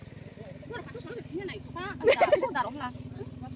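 People talking over the steady low hum of a small engine running.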